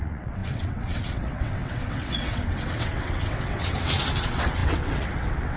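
Two dogs running and chasing each other over thin snow and frozen grass: a quick patter and scuffing of paws, busiest about three and a half to four and a half seconds in.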